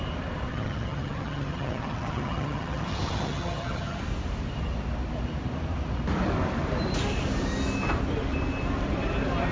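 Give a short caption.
City street traffic: a steady low rumble of passing vehicles.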